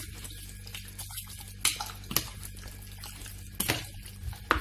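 A fork stirring raw chicken pieces coated in oil and spices in a plastic bowl: wet squelching broken by a few sharp clicks.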